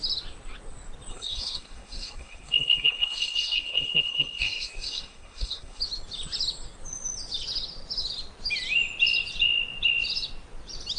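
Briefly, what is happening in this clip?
Small birds chirping and twittering without a break.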